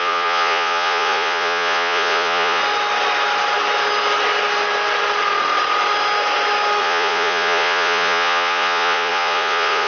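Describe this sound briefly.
WorkBee CNC router's spindle milling 6061 aluminium with a large disc-shaped cutter: a steady loud whine of several held tones over a cutting hiss.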